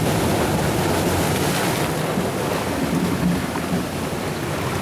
heavy duty waves splashing among rocks, squeezing into a narrow passage.
Porto, Portugal, 30 September 2013, 14:51